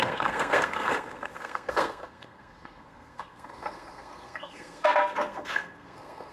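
Charcoal briquettes clattering into a metal Weber chimney starter as the pour tails off in the first second, then a sharp click about two seconds in. About five seconds in comes a clink with brief ringing, with small ticks around it, as briquettes are settled by hand in the chimney.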